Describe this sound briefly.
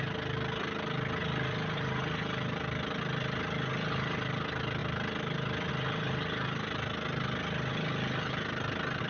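Motorized bangka's engine running steadily at cruising speed, a constant drone that does not change.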